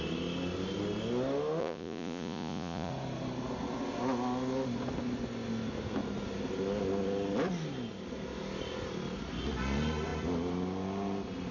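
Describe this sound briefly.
Kawasaki Z900 superbike's inline-four engine revving hard again and again in traffic.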